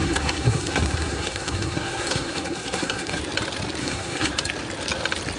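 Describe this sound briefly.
Bicycle being ridden over a rough dirt and gravel track: a steady tyre hum with scattered clicks and rattles, and a low irregular rumble.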